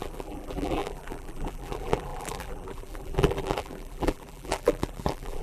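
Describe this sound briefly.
A man crunching and chewing a very salty challenge potato chip coated in a green, wasabi-like seasoning, in a run of short, irregular crunches picked up close by a clip-on microphone.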